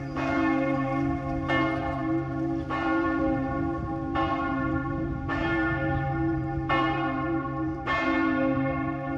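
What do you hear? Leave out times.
The bells of St Mark's Campanile tolling.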